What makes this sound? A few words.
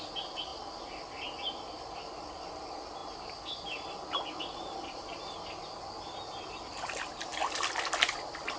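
motorboat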